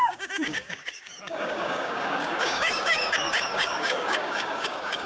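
Water splashing and churning as a man goes into a muddy pond. From about a second in, a run of short, high-pitched snickering laughs plays over it.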